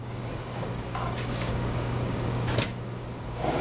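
Handling noises at a kitchen counter as a bottle is fetched, with one sharp click a little under three seconds in, over a steady low hum.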